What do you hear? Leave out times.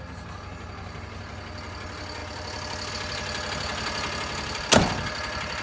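DAF LF 55.250 truck's six-cylinder diesel idling steadily.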